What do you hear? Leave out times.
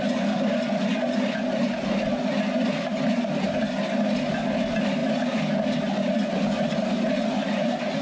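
Dozens of large goat bells strapped around the waists of Skyros Geroi carnival dancers, clanging together in a dense, steady mass of ringing as the dancers move.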